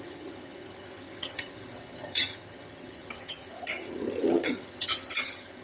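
Spoon and fork clinking and scraping on a ceramic plate while eating rice and fish: about a dozen short, sharp clinks at an uneven pace.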